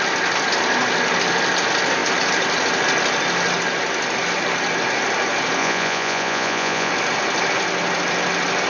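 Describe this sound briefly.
CNC turning center's live milling tool cutting metal.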